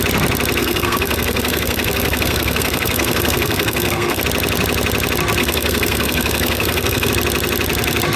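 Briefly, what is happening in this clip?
Tajima embroidery machine running its borer attachment: a rapid, even clatter of strokes as the boring tool punches through water-soluble stabilizer, over a steady motor hum.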